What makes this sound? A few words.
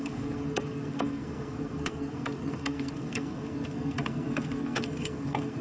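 pick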